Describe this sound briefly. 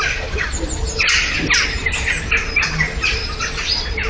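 Water churned by an electric narrowboat's propeller, gurgling and splashing in short chirp-like bursts, with a faint steady hum and low rumble beneath. The electric drive adds no engine noise.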